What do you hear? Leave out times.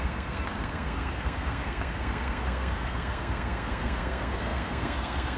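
Norfolk Southern diesel freight locomotives approaching from a distance, heard as a steady low rumble under a wash of outdoor noise.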